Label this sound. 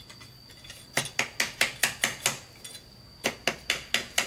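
hammering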